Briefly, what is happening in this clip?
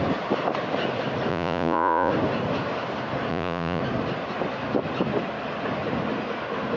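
Freight train of autorack cars rolling past, a steady rumble of wheels on rail with clickety-clack.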